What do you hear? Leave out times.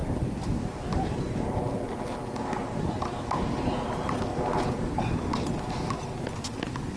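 One-wall handball rally: a small rubber ball being slapped by hands and smacking off the concrete wall and court, an irregular series of sharp claps.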